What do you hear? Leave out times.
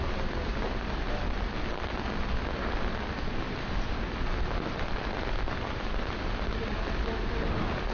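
Steady rain falling on a city street.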